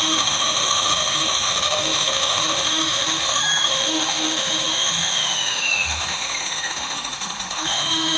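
Electric jigsaw running as its blade cuts through a wooden plank, a steady motor whine over the rapid chatter of the blade. About four and a half seconds in, the whine falls in pitch as the motor slows, dips in loudness, then comes back up to speed near the end.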